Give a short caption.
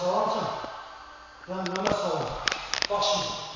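A man's voice calling out in two drawn-out stretches.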